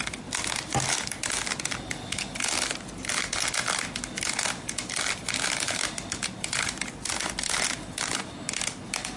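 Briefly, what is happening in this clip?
Bermuda Uranus cube, a plastic twisty puzzle, being turned by hand.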